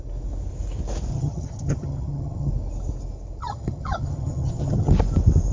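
A puppy whimpering twice, two short falling whines in quick succession partway through, over a low steady rumble inside a car. Low handling bumps near the end.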